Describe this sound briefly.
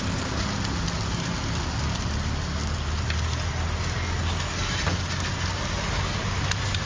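Egg fried rice frying in a steel wok over a gas burner, with the burner's steady low rumble under the sizzle.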